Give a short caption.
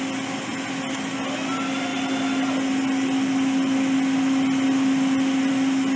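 Makino A77 CNC horizontal machining center running, a steady hum held on one tone. A few brief whines and several sharp clicks sound over it.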